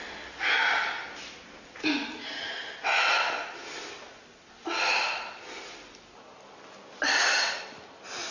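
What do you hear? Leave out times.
A woman breathing hard during a bodyweight workout.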